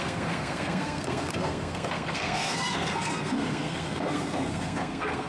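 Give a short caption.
Excavators demolishing a concrete building.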